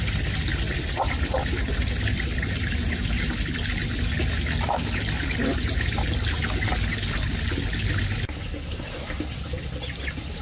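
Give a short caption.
Machete chopping at a wooden board.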